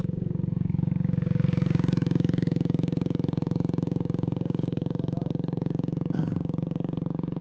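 A small engine running steadily at a constant speed, with a fast, even pulsing beat; it swells a little about one and a half seconds in.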